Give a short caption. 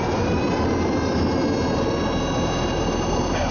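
Motenergy ME-0709 brushed DC electric motor (5 kW) driving a wooden launch, winding up to full power.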